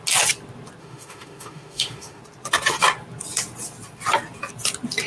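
Low-tack purple masking tape being handled, torn off and pressed onto paper: a scatter of small, quiet clicks and crinkles, with a short rasping rub near the end as the tape is smoothed down.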